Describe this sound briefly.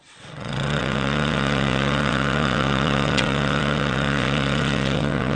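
Pine trim boards being rubbed down with a rag and handled, with scattered light knocks of wood on wood.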